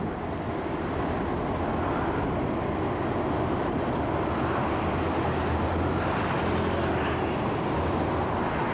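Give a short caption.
Hanshin electric train running across a steel truss river bridge: a steady distant rumble blended with road traffic noise.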